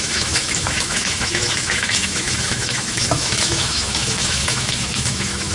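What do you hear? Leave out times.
Gizzards sizzling as they fry in hot oil in a nonstick pan: a steady hiss with frequent sharp spattering pops. A nylon slotted spoon stirs and scoops through them.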